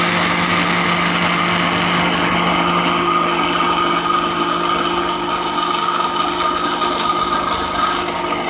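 Electric kitchen blender running steadily, blending strawberries, banana, sugar and milk into a milkshake. The motor hum holds one steady pitch and cuts off suddenly at the very end.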